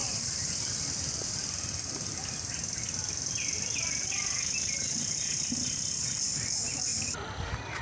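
A dense, steady chorus of insects with birds chirping over it; the insect hiss cuts off sharply about seven seconds in, leaving quieter birdsong.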